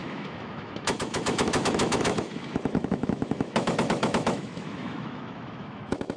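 M2 .50-calibre Browning heavy machine gun firing short bursts of automatic fire, about nine or ten rounds a second. Three bursts of one to one and a half seconds each, separated by gaps of about a second and a half.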